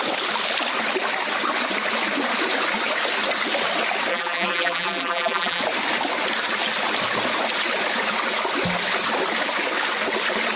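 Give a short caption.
Shallow, rocky forest stream running steadily, with a constant rush and trickle of water.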